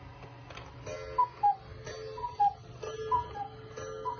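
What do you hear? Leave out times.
Vintage rack-striking cuckoo clock calling the hour.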